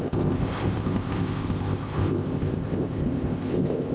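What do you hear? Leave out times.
Steady low rumble of a rice transplanter running in a flooded paddy, mixed with wind on the microphone.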